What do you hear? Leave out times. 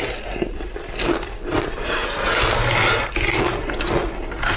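Purple shaved ice coated in milk powder, bitten and chewed in big mouthfuls: dense, continuous crunching and crackling with no pauses.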